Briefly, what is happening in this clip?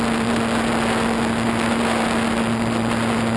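Radio-controlled model airplane's motor and propeller droning steadily, heard through the onboard camera, with wind rushing over the microphone. A lower hum under the drone fades in and out several times.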